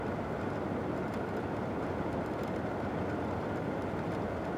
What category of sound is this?
Sound effects > Other mechanisms, engines, machines